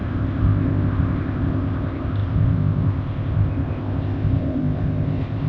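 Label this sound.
engine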